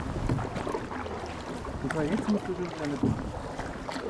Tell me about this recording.
Paddeling with a canoo in Hamburg